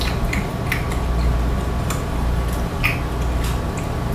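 Irregular crunches and clicks of homemade hard-candy 'glass' being chewed, a few sharp crackles spread over the seconds with the loudest about three seconds in, over a steady low hum.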